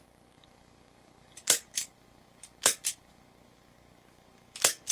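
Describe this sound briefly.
Marushin Taurus Raging Bull gas airsoft revolver (8mm BB, live cartridges) firing about six sharp pops at uneven intervals, each followed quickly by one or two fainter clicks.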